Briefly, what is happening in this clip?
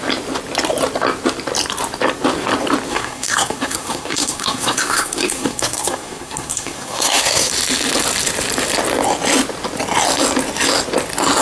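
Crunching and chewing of deep-fried menbosha, bread-and-shrimp toast with a crisp fried crust, as it is bitten and eaten.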